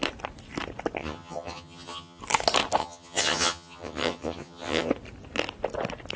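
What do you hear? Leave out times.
A person biting into and chewing chocolate-coated snacks.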